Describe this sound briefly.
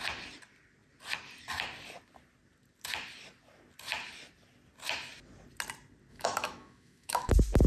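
A potato being peeled with a small blade, in short scraping strokes.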